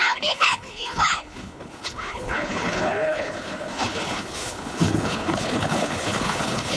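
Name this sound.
children, sled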